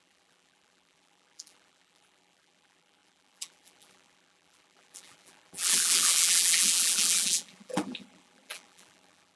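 Kitchen tap turned on and run for just under two seconds, then shut off sharply, followed by a couple of knocks. Before it, a few faint clicks from a knife cutting strawberries by hand.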